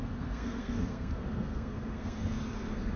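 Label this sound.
fishing reel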